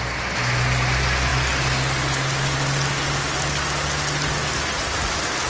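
Heavy, torrential rain falling steadily, a dense even hiss of downpour. A steady low hum runs under it and stops about five seconds in.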